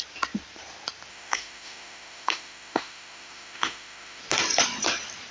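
Kittens scuffling on a terrazzo stone floor: faint, scattered light clicks and taps of their paws and claws, with a quick run of louder clicks about four seconds in.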